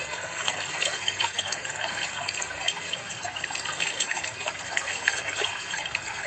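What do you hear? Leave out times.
Water trickling and splashing steadily into a planted aquarium: a constant patter of many small splashes at the surface.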